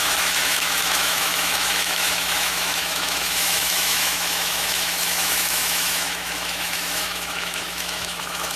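Diced onion, green pepper and tomato sizzling in a pan as a silicone spatula stirs them, over a steady low hum. The sizzle eases slightly in the last few seconds.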